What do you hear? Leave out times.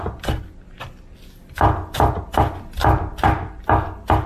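Chinese cleaver chopping scallions on a wooden cutting board.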